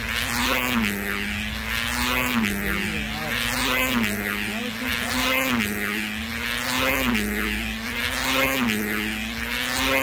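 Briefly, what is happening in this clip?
Tether race car's small two-stroke engine being pushed off and building speed around the circular track.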